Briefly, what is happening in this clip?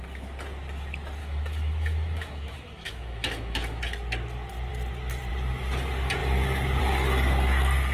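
A motor vehicle passing close by on the road.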